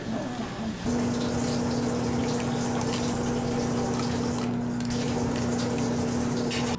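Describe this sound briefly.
Kitchen work noise: a metal scoop clicks and scrapes against cream and the tub.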